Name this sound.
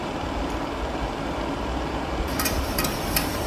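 tap water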